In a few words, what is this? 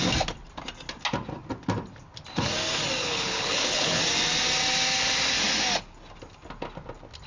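power drill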